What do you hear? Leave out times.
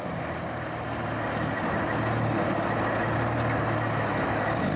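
Diesel engines of Kenworth semi trucks running as the trucks pull slowly through, one after another.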